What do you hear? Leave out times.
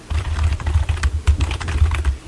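Typing on a computer keyboard in bursts of rapid keystrokes.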